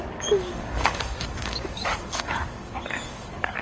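A husky-type dog whining and yipping with excitement, in short high cries that bend up and down.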